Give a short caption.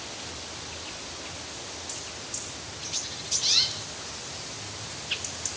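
Birds chirping in many short, high calls over a steady outdoor hiss.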